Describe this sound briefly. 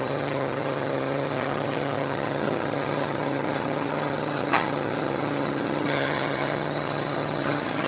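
Steady hum and hiss from a glass lampworking bench, its torch burning and the ventilation running, with a few faint light clicks of glass or tools.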